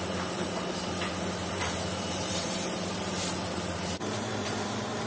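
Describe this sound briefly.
Steady low hum of commercial kitchen machinery.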